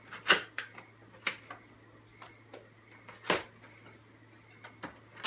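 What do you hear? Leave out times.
Cardboard kit boxes being handled and opened on a table.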